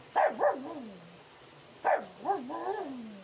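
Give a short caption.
Pug barking.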